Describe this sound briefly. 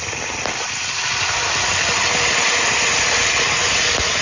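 Batter deep-frying in hot oil in an iron wok.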